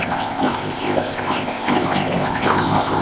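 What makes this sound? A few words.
stream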